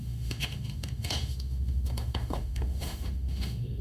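Paperboard box of an eyeshadow palette being opened by hand: scraping and rustling of the packaging, with a sharp click about a second in.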